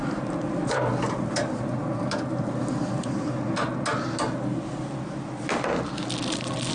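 Several sharp metallic clacks and knocks as steel tongs strike the cast-iron grates of a Pit Boss Navigator 850 pellet grill while a rubbed pastrami brisket is laid on them. The loudest knocks come about half a second in and again near the end, over a steady low hum.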